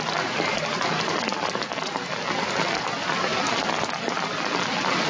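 Rain falling on leaves: a steady hiss with many irregular sharp taps of drops.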